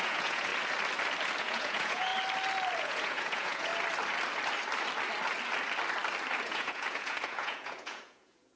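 Sitcom studio audience applauding after a monologue, a dense, steady clapping that cuts off abruptly about a second before the end.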